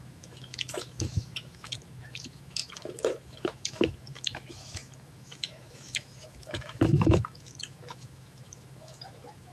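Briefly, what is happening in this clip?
Two people chewing rice and chicken-and-pumpkin curry eaten by hand, with many short wet mouth clicks and lip smacks.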